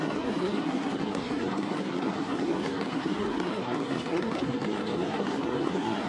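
Fireworks display in a dense barrage, many shells bursting at once, their booms and crackling running together into one loud, continuous rumble with no pause.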